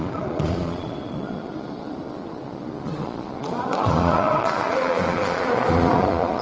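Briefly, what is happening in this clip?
Basketball bouncing on a hardwood gym floor, with players' voices calling out and echoing in the hall.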